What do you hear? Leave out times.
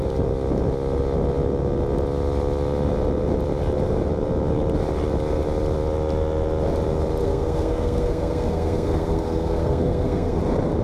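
KTM Duke motorcycle running with its exhaust baffle removed, the engine holding a fairly steady pitch under way, with wind rushing over the microphone.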